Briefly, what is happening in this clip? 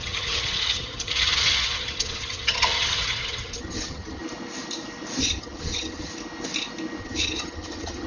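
Steel hoist chain clinking and rattling in many short metallic taps as it is pulled and handled, over a faint steady hum.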